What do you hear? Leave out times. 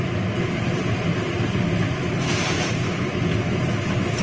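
A steady low machine hum fills the kitchen throughout.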